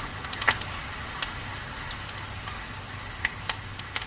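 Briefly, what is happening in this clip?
Fire crackling: irregular sharp pops and snaps over a steady hiss, slowly fading.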